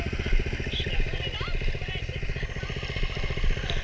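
Small single-cylinder go-kart engine, about 5–6 hp, idling with a steady, even firing pulse.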